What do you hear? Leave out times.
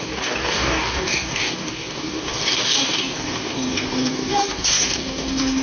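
A steady engine drone under short scraping sounds from iron pans and shovels working wet concrete.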